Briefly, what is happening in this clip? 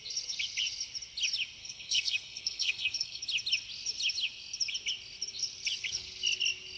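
Forest birdsong: several birds chirping and trilling in quick repeated notes, overlapping all through, over a steady high-pitched background hiss.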